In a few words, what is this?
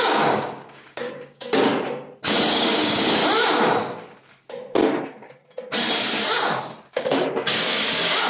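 power tool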